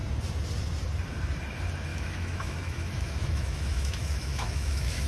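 Hot oil sizzling and bubbling as batter is piped from a metal funnel into a wide frying pan, over a steady low rumble.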